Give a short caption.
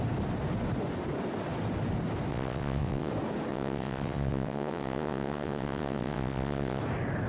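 Steady rumble of a car ferry's engines and deck machinery heard on the open deck.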